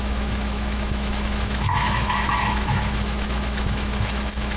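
Kitchen knife slicing a peeled orange on a wooden cutting board. There is a sharp knock of the blade on the board a little over one and a half seconds in, a few softer knocks just after, and a crisp click near the end, over a low steady hum.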